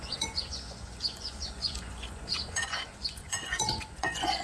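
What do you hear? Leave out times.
Metal spoons and a fork clinking and scraping against ceramic soup bowls while eating.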